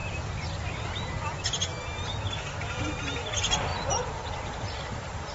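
Outdoor ambience: a steady low wind rumble on the microphone, with faint, scattered bird chirps.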